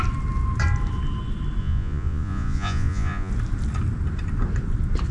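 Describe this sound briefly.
Metal serving spoon scooping rice out of a pot onto a plate.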